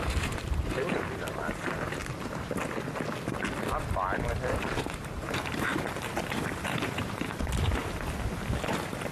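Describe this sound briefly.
Indistinct voices over a dense run of short knocks, clicks and rustling, the sound of troops moving on foot with their gear.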